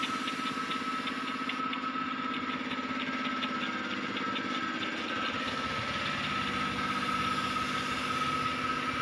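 Air compressor running steadily to feed a spray gun spraying wood polish, with a steady whine and a faint rapid ticking over it.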